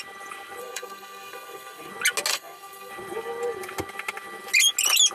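A spaghetti server clinking and scraping against the pan and the plate while pasta is served, in a few short sharp bursts, the loudest clatter near the end, over a steady hum.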